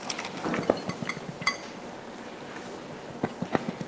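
Light clicks and clinks of the delivery tube tapping the glass petri dish of ice while it is positioned by hand. A brief ringing glassy clink comes about halfway through, and two sharper taps come near the end.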